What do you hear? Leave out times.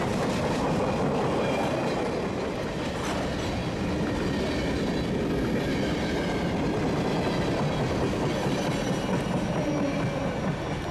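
Freight train cars rolling past, wheels clattering and clacking over the rails.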